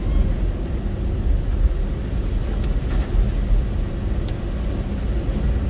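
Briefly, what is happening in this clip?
A car driving on a wet road, heard from inside the cabin: a steady low rumble of engine and tyres, with a few faint single clicks.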